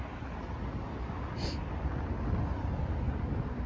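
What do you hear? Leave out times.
Steady city street noise of traffic on a multi-lane road.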